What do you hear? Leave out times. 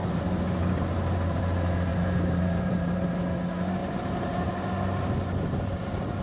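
Kubota DC60 combine harvester's diesel engine running, first at a lower steady speed.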